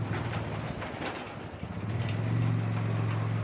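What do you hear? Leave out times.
ATV engine under throttle as it backs a utility trailer, picking up and easing off several times.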